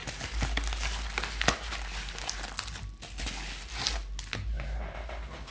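Crinkling and rustling of a padded bubble mailer and clear plastic wrapping being handled as items are pulled out of it, with irregular small crackles and a brief lull about halfway through.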